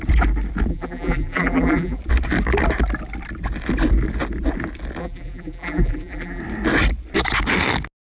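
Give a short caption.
Water sloshing and splashing against an underwater camera housing on a speargun close to the surface, over a steady low rumble, in uneven swells.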